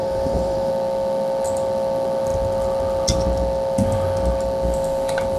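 Steady electrical hum with a handful of short computer-mouse clicks scattered through it.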